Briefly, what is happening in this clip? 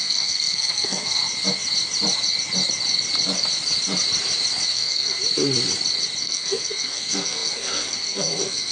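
Night insects trilling steadily with a fast, even pulse, with scattered short low sounds underneath.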